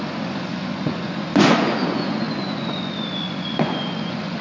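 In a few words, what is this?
fireworks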